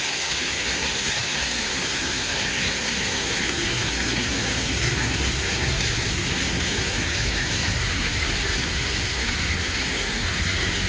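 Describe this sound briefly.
Fountain jets splashing steadily into their basin, a continuous rain-like hiss, with a low rumble of street traffic underneath.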